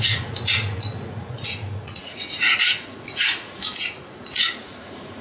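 A utensil scraping and clinking against a saucepan in short, irregular strokes about every half second, as diced pineapple is stirred while it stews.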